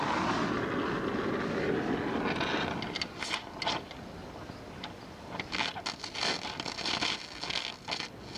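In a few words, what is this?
welding torch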